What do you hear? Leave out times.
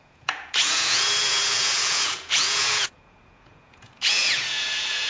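Cordless 18-volt drill-driver boring pilot holes and driving screws into plywood.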